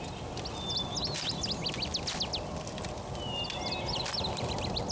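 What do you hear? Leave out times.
Countryside ambience: scattered short bird chirps and trills over a steady low background, with a few sharp clicks.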